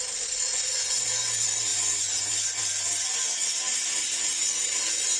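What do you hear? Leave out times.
Electric angle grinder running steadily with its disc grinding rust off the steel blade of an old meat cleaver.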